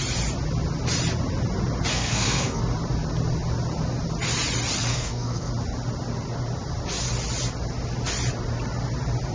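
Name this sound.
aerosol spray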